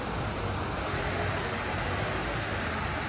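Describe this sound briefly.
Artificial waterfall cascading over rock into a pool.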